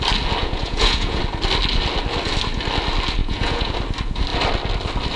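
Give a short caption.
Dry pet-food kibble rattling and rustling in a plastic tub as two hands stir and turn it over, a dense run of small clicks.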